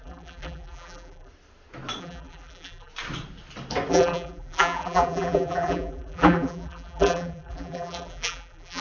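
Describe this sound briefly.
Timber formwork being stripped with a steel bar: wooden boards knocked, levered and scraped loose, clattering against each other.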